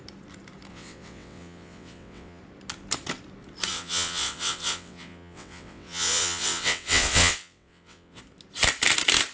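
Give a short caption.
Bolts of a dirt bike's plastic front sprocket cover being done up with a socket ratchet: scattered light clicks and taps as the cover and bolts are handled.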